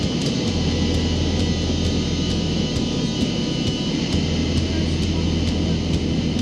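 Steady roar of a jet airliner's cabin during the climb after takeoff, engines and airflow heard from a window seat, with a low drone that fades out and comes back midway.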